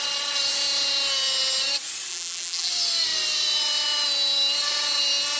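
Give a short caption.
Angle grinder cutting steel flat bar: a high motor whine over a loud hissing grind, the whine sagging in pitch each time the disc is pressed into the cut.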